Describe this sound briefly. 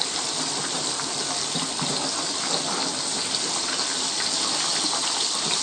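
Chicken fried steak frying in a skillet of hot oil, a steady sizzle.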